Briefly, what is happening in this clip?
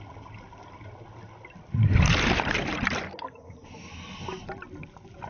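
Scuba diver breathing through a regulator underwater, heard close.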